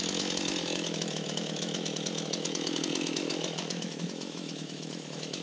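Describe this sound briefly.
STIHL MS251 two-stroke chainsaw cutting into a maple trunk at full throttle, its pitch dipping each time the chain bites into the wood.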